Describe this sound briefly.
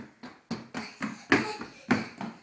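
A small child's quick footsteps on a hardwood floor, a series of short light thumps, with small children's voices mixed in.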